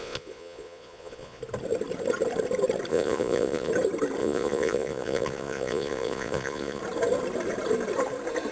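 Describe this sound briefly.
Scuba regulator exhaust bubbles underwater: a loud bubbling rush in two long stretches.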